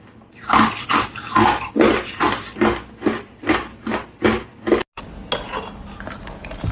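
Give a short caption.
Person chewing mouthfuls of crushed ice.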